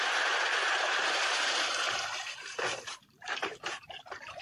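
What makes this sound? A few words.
draining water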